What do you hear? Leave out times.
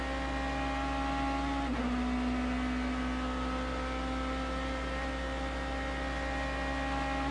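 BMW M3 GT race car's V8 engine heard onboard at racing speed.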